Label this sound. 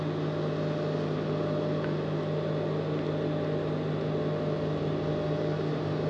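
electrical hum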